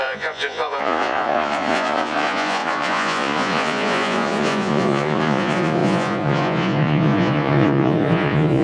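Military jet fighter's engine noise during an airshow display: a loud, steady rush with a low hum, swelling slightly toward the end.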